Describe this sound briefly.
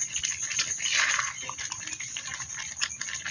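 Thick spice sauce bubbling and spattering in a hot wok as sauce-coated chicken feet are spooned in, with the spoon clicking and knocking against the pan and bowl.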